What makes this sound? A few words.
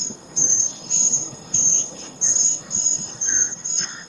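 bird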